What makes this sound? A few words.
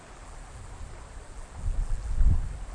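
fish splashing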